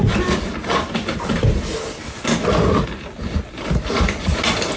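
Handling noises from a toy remote-control car's controller and packaging: a few sharp clicks and knocks spread through, over low rustling.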